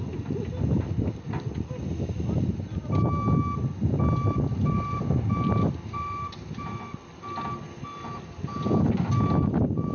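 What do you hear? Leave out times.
Linde electric reach truck's warning beeper sounding in a steady run of short beeps while the truck moves.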